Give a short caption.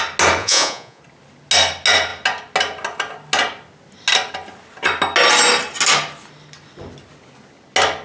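Grinder with a thin cutoff wheel cutting through a tack-welded grade 8 steel bolt, with a steady grinding of wheel on metal.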